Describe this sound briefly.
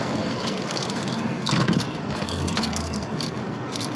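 Keys jangling and small clicks and rattles as they are handled at the dashboard of a parked classic convertible, with no engine running.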